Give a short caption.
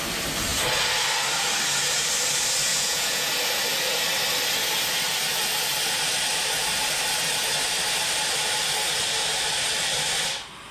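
Machining centre's 20 bar through-spindle coolant jet spraying inside the enclosure.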